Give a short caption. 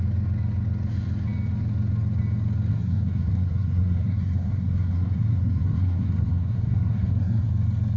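GE diesel-electric freight locomotives, an AC45CCTE leading and an AC4400CW trailing, passing close by under power with a deep, steady engine drone.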